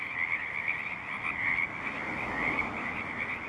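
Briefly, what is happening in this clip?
A dense chorus of many frogs croaking at once, the calls overlapping into a continuous pulsing din.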